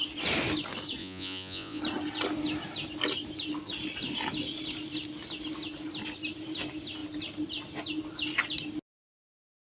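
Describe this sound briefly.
Cows feeding and drinking from a water tub.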